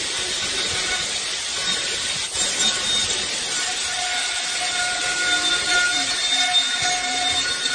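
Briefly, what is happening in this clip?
Electric power tool working wood, a steady motor whine over a rasping hiss, as when cutting or sanding a log.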